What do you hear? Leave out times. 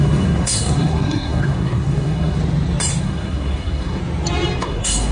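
Metal hand tools clinking on the parts of a diesel engine being reassembled.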